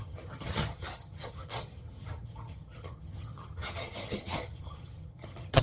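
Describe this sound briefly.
A dog panting and moving about close by, with soft rustling.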